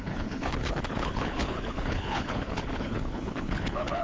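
Loud wind rushing over the microphone of a B&M hyper coaster train at speed. Riders' screams start to rise right at the end as the train crests a hill.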